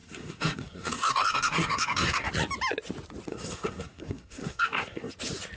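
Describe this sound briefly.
A small dog digging and scratching at a duvet with its paws, quick rustling scratches.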